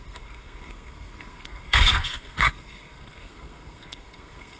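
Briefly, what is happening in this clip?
Wind and water noise aboard a Farrier F-22R trimaran under sail, a steady low rumble with a few faint ticks.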